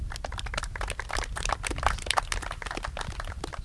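Applause from a small group: dense, irregular hand claps with a low rumble underneath.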